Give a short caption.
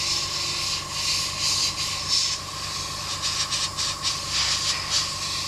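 A 0.3 mm airbrush spraying undiluted black primer: a steady hiss of air and paint that flickers as the trigger is worked, over a low hum.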